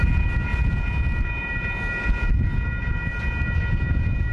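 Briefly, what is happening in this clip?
Freight train cars rolling slowly through a railroad grade crossing, a steady low rumble of wheels on rail. Over it runs a steady high-pitched ringing tone.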